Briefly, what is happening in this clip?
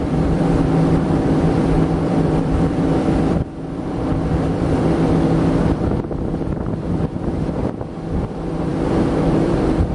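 Motorboat engine running steadily under way, with wind on the microphone.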